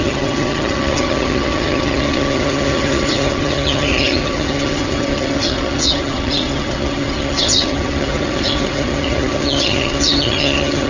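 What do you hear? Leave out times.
Water running under a steady hum, with small birds chirping now and then. The water is kept on a freshly poured concrete slab to hold it flooded while it cures.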